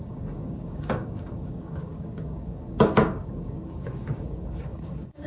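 Light taps of a hand-held wire-mesh strainer being shaken to sift powdered sugar over pizzelles: one tap about half a second in and a quick pair about two and a half seconds in, over a low room hum.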